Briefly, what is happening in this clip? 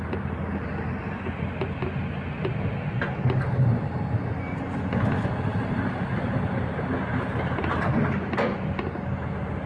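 Kobelco SK210 long-reach excavator's diesel engine running steadily under load as the bucket works a pile of stones, with several sharp clanks of rock against the bucket at irregular moments.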